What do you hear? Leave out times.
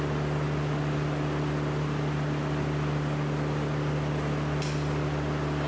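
Steady low machine hum with several constant tones, from idling arc-welding machines and a wall exhaust fan.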